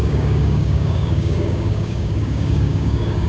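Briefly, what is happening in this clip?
A steady low hum and rumble runs throughout, from an unidentified motor or machine.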